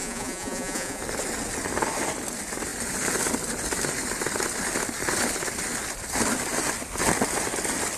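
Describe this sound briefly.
Mountain bike tyres rolling fast over dry fallen leaves on a dirt trail, a continuous crackling rustle with occasional sharper knocks from the bike over bumps.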